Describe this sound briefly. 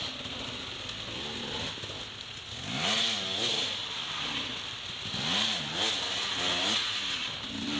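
Enduro dirt bike engine revving up and down as it is ridden over rough trail, its pitch rising and falling with the throttle.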